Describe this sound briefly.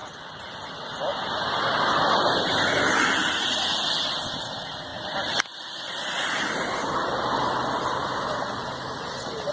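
Outdoor noise by a highway with indistinct voices and a road vehicle going by.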